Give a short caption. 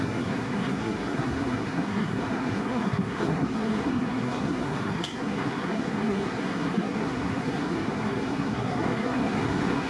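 Steady din of fire apparatus engines running at a building fire.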